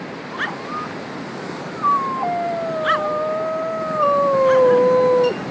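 A dog howling: one long howl begins about one and a half seconds in, drops in pitch and then slides slowly lower before breaking off near the end. A few short rising cries come before and during it, over a steady hiss like surf.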